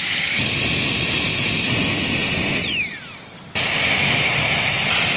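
Small battery-powered air pump (Flextail Tiny Pump) blowing air into campfire embers to fan the fire hotter. A high whine rises as the motor spins up, then a steady loud rush of air with a thin whistle. The whine falls away about two and a half seconds in as it stops, and the rush and whine come back abruptly about a second later.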